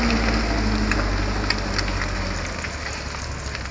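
Diesel engine of a Fuso truck loaded with oil palm fruit rumbling as it drives off on a muddy dirt road, fading over the last couple of seconds. Scattered small clicks and crackle run over it.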